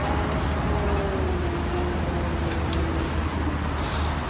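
Steady low rumble of outdoor city traffic, with a faint engine drone that sinks slightly in pitch over the first few seconds.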